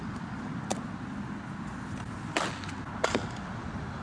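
Steady outdoor background noise with a few sharp knocks from softball infield practice, a bat hitting a ground ball toward the shortstop; the loudest knock comes about two and a half seconds in, with a quick double knock just after.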